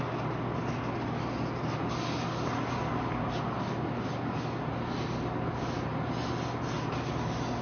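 Graphite pencil scratching across paper in short, irregular strokes as lines are drawn, over a steady low hum.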